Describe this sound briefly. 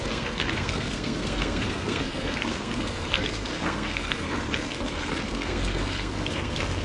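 Steady rain with scattered drops ticking, over low, distant rolling thunder.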